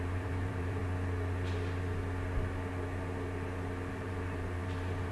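Steady low background hum with several fixed tones above it, with one small knock about two and a half seconds in.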